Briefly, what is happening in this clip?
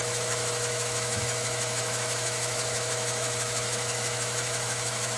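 Milling machine running steadily, a quarter-inch end mill cutting a slot through a metal shotgun muzzle brake, with a constant hum and a held whine.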